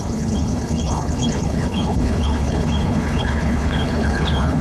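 A horse's hoofbeats, muffled in the sand footing of an outdoor dressage arena, under a steady low rumble. High chirps repeat at a quick, even pace and die away about a third of the way in.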